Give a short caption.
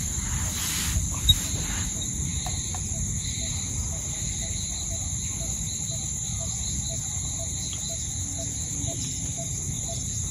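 Steady, high-pitched chorus of crickets and other insects over a low background rumble, with a faint regular chirp underneath.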